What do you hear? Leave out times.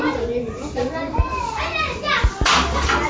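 Children's voices talking and calling in the background.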